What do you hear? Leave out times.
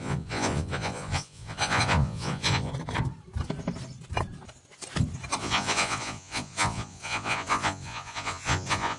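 Metal hand tools clinking, scraping and knocking on the wheel hub and axle of a thresher as its small wheel is worked on, with a wrench on the axle nut; irregular clicks throughout and a few sharper knocks.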